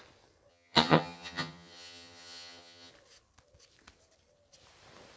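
Handling noise: a quick cluster of knocks and rustles about half a second in, then quieter scuffing and rustling, as a paper panel air filter is picked up and moved around.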